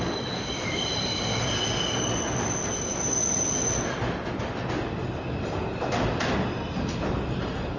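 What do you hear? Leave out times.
An R142 subway train running through a station without stopping.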